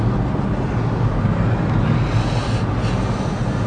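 Steady low drone of road and engine noise inside a car's cabin while driving.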